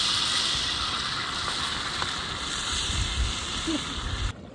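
Chopped tomatoes and onions frying in a large wide pan over an open fire: a steady sizzle that cuts off suddenly near the end.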